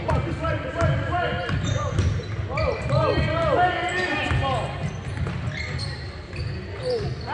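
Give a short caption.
Basketball game on a hardwood gym floor: the ball bouncing in repeated knocks and sneakers squeaking in short bursts, with players and spectators calling out and chattering, all echoing in the large gym.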